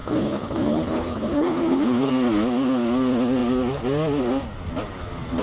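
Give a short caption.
Honda CR500 single-cylinder two-stroke motocross engine raced hard, heard close up from an onboard camera.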